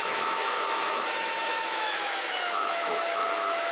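Ryobi 18V One+ cordless stick vacuum running with its powered brush-roll head held up in the air, the motor giving a steady whine over airflow hiss. A little past halfway the whine drops in pitch and holds at the lower note, while the brush roll keeps turning.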